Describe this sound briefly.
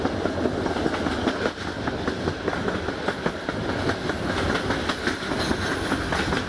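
Wheels of a CFR passenger carriage running on the rails at speed: a steady rolling noise shot through with fast, dense clicking from the wheels over the track.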